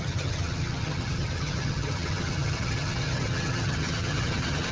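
Vehicle engines idling: a steady low rumble that gets a little louder about halfway through.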